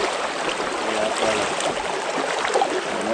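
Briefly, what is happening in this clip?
Stream current running steadily, a continuous rush of flowing water.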